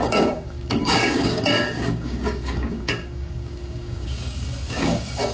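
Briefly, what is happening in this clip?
A perforated metal spoon stirring and scraping thick onion-tomato masala paste in a metal pot, with the paste sizzling in hot oil as it fries until the oil separates.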